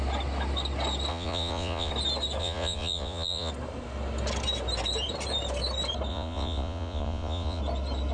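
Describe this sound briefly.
Steel crawler tracks of a heavy tracked earthmoving machine squealing and clanking over the steady low rumble of its diesel engine.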